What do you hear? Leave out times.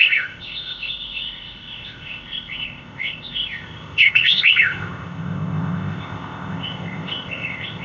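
Red-whiskered bulbul singing.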